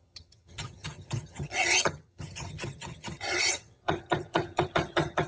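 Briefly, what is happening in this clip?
A knife sawing through a crusty baguette with loud rasping strokes.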